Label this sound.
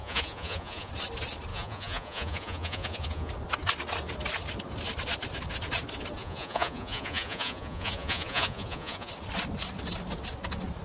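drawknife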